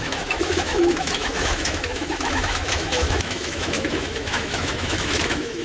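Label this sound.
pigeon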